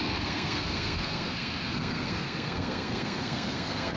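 Surf breaking and washing on a sandy beach, a steady rushing noise, with wind buffeting the microphone in gusts.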